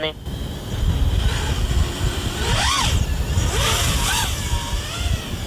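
A small racing quadcopter drone's electric motors whining as it flies past, the pitch climbing to a peak about three seconds in and dropping away, with a second, shorter rise and fall just after. A low rumble runs underneath.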